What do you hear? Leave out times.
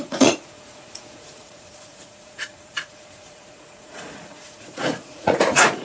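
Short clicks and knocks of paintbrushes and painting supplies being handled on a desk while a brush is switched.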